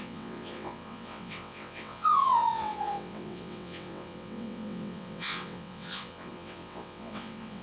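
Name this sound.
dog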